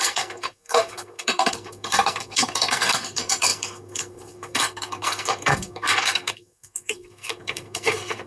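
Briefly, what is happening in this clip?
Irregular clatter and clinks of dishes, utensils and other kitchen items being handled and set down during kitchen cleaning, over a steady low hum that cuts out and comes back a few times.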